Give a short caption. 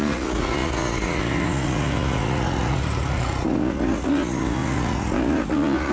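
Yamaha dirt bike engine under way, its pitch climbing slowly and dropping back a couple of times.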